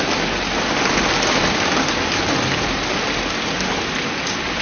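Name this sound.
rain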